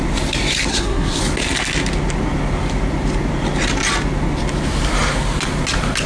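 Playing cards being grabbed and handled by a small child's hands: faint, brief clicks and paper rustles here and there, coming closer together near the end.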